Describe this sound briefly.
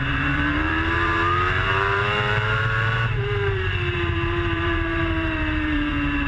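Racing superbike engine heard from an onboard camera at speed.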